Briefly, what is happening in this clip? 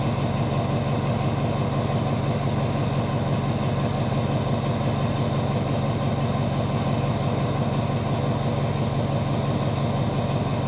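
Alsthom diesel-electric locomotive's engine running steadily at idle, a deep continuous drone.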